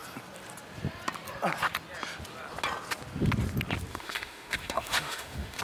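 Tennis ball being hit with rackets and bouncing on a hard court during a rally: a string of sharp pops at irregular intervals, with players grunting and a brief low rumble in the middle.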